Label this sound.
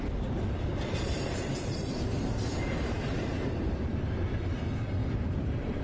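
freight train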